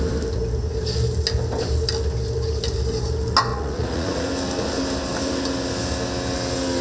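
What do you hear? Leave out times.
Fried rice sizzling in a hot wok as it is stir-fried, over a steady hum.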